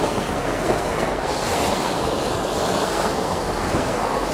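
Sea surf washing over a rocky shore, a steady rush of water with some wind on the microphone.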